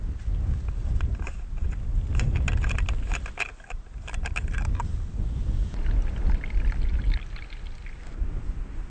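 Wind buffeting the microphone in a low rumble, with a quick run of sharp clicks and rattles from about two to five seconds in.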